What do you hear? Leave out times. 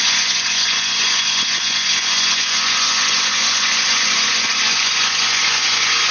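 DeWalt DCF885 cordless impact driver driving a 9/16 lag bolt into wood. The motor spins briefly.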